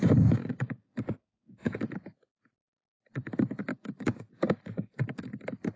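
Typing on a computer keyboard: quick runs of key clicks, with a pause of about a second near the middle before the clicking resumes.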